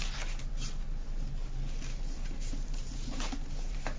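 Pages of a hardback book being flipped and handled, the paper rustling in several short strokes over a steady low hum.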